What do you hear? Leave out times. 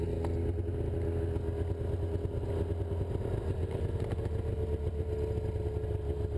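Ski-Doo snowmobile engine running steadily.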